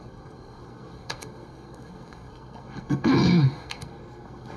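Tarot cards being flipped and set down, with a few light clicks. About three seconds in comes one loud, short throat-clearing from a woman.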